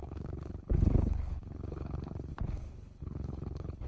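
A cat purring loudly right at the microphone: a low, finely pulsing sound in cycles of about a second each, swelling loudest about a second in, with a brief click partway through.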